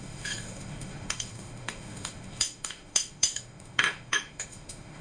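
Metal spoon clinking and scraping against glass bowls as chopped dry fruits are spooned from one bowl into another: a run of sharp clinks, loudest about four seconds in.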